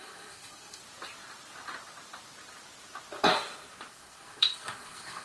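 Mostly near silence with a few faint clicks and one sharper knock about three seconds in: a glass jar being gripped and handled while its lid is twisted by hand. The lid does not give, held tight by the jar's seal being under pressure.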